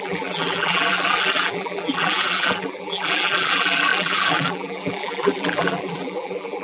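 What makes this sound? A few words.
drill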